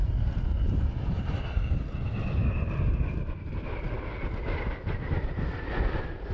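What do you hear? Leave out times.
Four BAE Hawk Mk.51A jet trainers in close formation flying past, their Adour turbofans giving a deep, continuous rumble.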